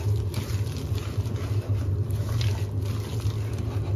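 A hand kneading soft, sticky donut dough in a stainless steel bowl: faint squelching and light knocks against the bowl, over a steady low hum.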